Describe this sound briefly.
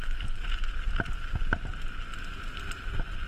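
Mountain bike riding down a forest trail.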